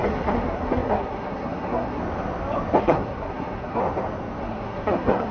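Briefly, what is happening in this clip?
Meitetsu electric train running at speed, heard from inside the car: a steady rumble with the clickety-clack of wheels passing over rail joints, coming at irregular intervals.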